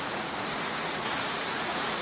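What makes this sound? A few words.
rain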